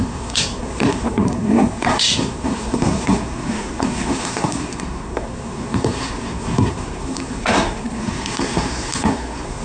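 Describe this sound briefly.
A thin steel iSesamo opening tool prying along the seam of a Xiaomi Redmi 7A's plastic back cover. Irregular sharp clicks and snaps come as the cover's clips let go, with light scraping of the blade between them.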